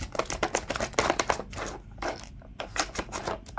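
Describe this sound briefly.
A puppy rooting through a plastic food puzzle toy, knocking and sliding its plastic pieces with her nose and crunching the food she finds.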